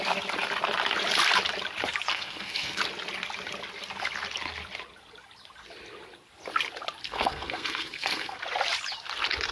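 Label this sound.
stream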